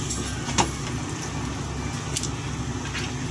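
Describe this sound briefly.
Wok of fish soup simmering on a kitchen stove.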